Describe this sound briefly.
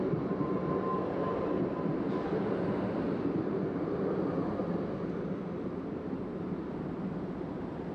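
Electric tram running on street-laid rails and passing close by.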